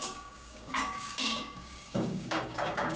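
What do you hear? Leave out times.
Aluminium cooking pot and lid clanking and knocking against a small gas stove as it is set up.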